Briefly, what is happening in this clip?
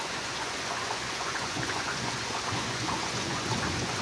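Rain pouring steadily, with a dense patter of close drops.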